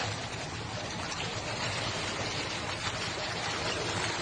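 Pool water splashing and lapping steadily around a small dog paddling.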